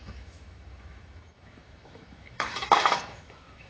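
A brief clatter on a stainless steel plate about two and a half seconds in, lasting about half a second, as something is set down in it.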